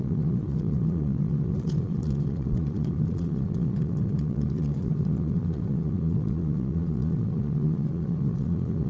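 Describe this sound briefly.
Steady cabin drone of an Airbus A330-300 in flight, the jet engines and rushing airflow heard from a window seat beside the wing: a deep, even rumble that does not change.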